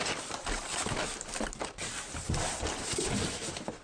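Crumpled brown kraft packing paper rustling and crinkling as it is pulled out of a cardboard box.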